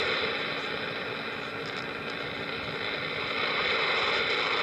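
A CB radio passing an open carrier with no voice: a steady hiss and static with a faint hum running through it.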